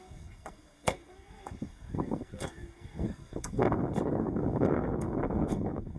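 Long wooden pestles pounding maize in wooden mortars, two women working at once, giving sharp, irregular knocks. Voices are heard alongside, louder and denser from about three and a half seconds in.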